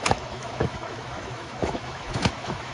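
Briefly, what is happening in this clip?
A small mountain stream running and trickling over rocks, a steady rush of water.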